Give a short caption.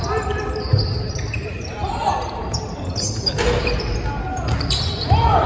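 Basketball game sounds in a large gymnasium: a basketball bouncing on the hardwood court and sneakers squeaking in short, curling chirps, over indistinct voices of players and spectators.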